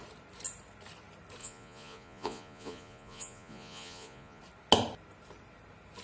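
Raw peeled prawns being mixed by hand with turmeric and salt in a steel bowl: light clinks and knocks against the bowl about once a second, with one louder knock about four and a half seconds in.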